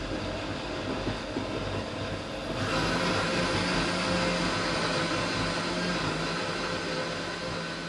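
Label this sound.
blender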